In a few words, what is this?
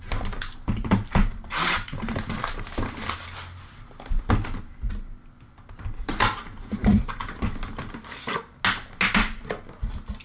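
shrink wrap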